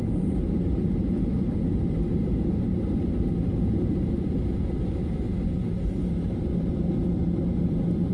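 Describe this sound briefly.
Cabin noise of a Boeing 737-800 at taxi power, heard from a window seat over the wing: the CFM56 jet engines and the airframe give a steady low rumble with a constant hum.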